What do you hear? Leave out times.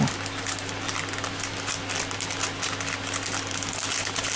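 Plastic bag crinkling and a cable rustling as hands unwrap and handle the power cable.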